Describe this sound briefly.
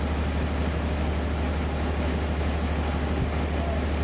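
Large log band saw running steadily while it rips a big log into a wide slab: a continuous loud machine noise with a strong low hum underneath.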